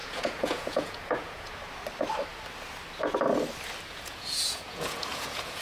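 Scattered light clicks and taps of small metal and plastic parts and tools being handled on a workbench, with a denser cluster of knocks a little past halfway and a short soft hiss soon after.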